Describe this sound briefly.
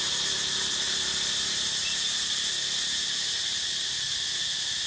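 Steady, high-pitched drone of a forest insect chorus, holding without a break.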